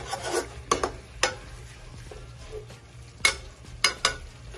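A spatula stirring chicken pieces in a nonstick frying pan: a scraping stroke near the start, then sharp clacks of the spatula on the pan, two in quick succession near the end.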